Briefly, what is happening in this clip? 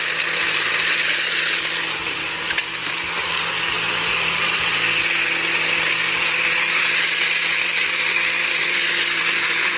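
Countertop blender running steadily, grinding chunks of coconut, ginger and spices in water. Its motor hum sits under the grinding noise.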